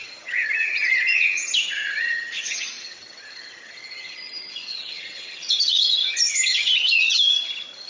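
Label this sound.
songbird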